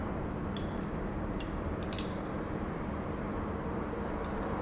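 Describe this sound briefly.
A few sharp plastic clicks from a hand-held LED star spinning wand toy as its button is pressed and it is handled, over a steady low background noise.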